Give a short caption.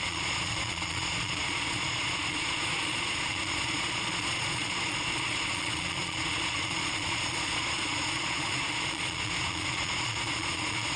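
Steady drone of a Cessna 150M's four-cylinder Continental O-200 engine and propeller in flight, heard under a heavy, even wind rush from the camera sitting outside the aircraft in the airflow.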